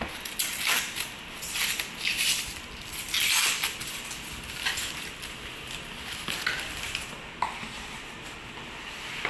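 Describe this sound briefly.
Rustling and crinkling of foam net fruit sleeves and packaging as fruit is handled in gift boxes, in irregular bouts with a few sharp knocks of lids and trays being moved.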